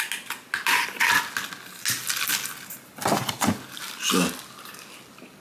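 Plastic drinking straw being unwrapped and jabbed down through the snap-on plastic lid of a fast-food drink cup: a string of crinkles, clicks and plastic crackles, the loudest about three and a half and four and a half seconds in.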